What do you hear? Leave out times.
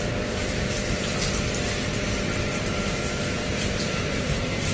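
Steady running and splashing water over a continuous low pump hum, with a few faint knocks.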